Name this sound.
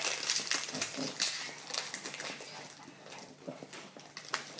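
foil wrapper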